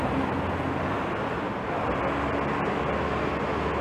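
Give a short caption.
Steady city street traffic noise.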